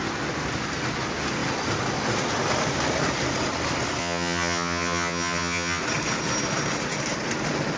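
0 gauge tinplate model trains running on metal track: a steady rumble and whir of wheels and motors. Faint high-pitched tones come in about four and a half seconds in and stop about two seconds later.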